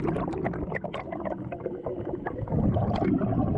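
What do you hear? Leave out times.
Scuba diver breathing through a regulator underwater.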